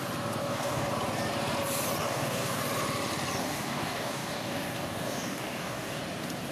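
Steady running of a motor vehicle engine, a little louder about one to two seconds in.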